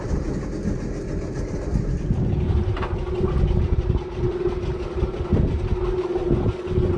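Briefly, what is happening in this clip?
Small fishing boat's engine running at idle with a steady hum over a low rumble of wind and water, with a few scattered knocks.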